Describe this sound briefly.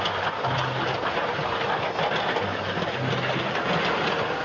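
Wheel loader fitted with a front snow plow blade, its diesel engine running as the blade pushes and scrapes through snow: a steady, loud rushing and scraping noise.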